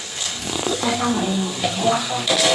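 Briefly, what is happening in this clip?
Metal spatula stirring and scraping noodles frying in a wok on a gas stove.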